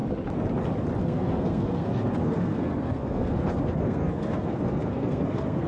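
Hard-shell suitcase wheels rolling over a tiled floor, a steady rumble, with a single knock near the end.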